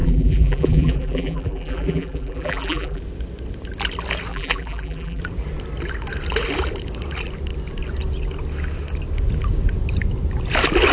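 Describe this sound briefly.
Wels catfish thrashing at the surface beside the boat, sending up several short bursts of splashing water.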